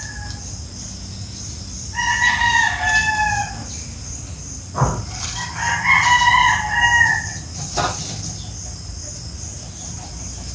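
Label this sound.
rooster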